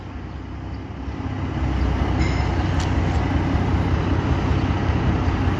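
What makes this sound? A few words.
wheel loader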